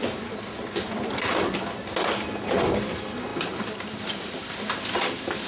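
A series of sharp knocks and clatters at irregular moments, the loudest three coming about one to two and a half seconds in and another near the end, over steady room noise.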